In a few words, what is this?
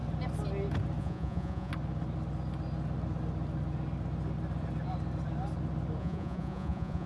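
car engine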